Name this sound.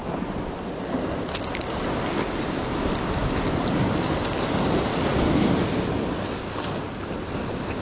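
wind and waves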